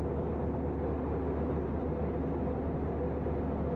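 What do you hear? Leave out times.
Steady in-flight cabin drone of an Airbus A320-214 heard beside its wing-mounted CFM56-5B engine.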